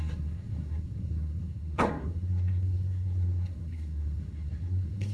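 The removed pump cover is set down with a single sharp knock about two seconds in, over a steady low hum. A few light clicks follow near the end as hand tools are picked up from the workbench.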